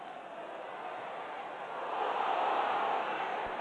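Football stadium crowd noise, a dense wash of many voices that swells louder from about halfway through as an attack builds toward goal.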